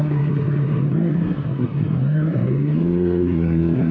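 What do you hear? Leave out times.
Triumph Street Triple 765RS inline three-cylinder engine through a Scorpion Serket Taper carbon exhaust, heard from the rider's seat.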